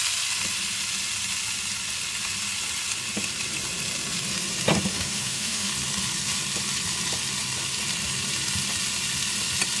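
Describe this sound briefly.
Vegetables sizzling in hot oil in a frying pan, a steady hiss, while a fork stirs them, clicking and scraping against the pan.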